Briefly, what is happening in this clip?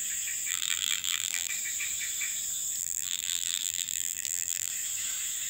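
Insects chirring: a steady high-pitched drone throughout.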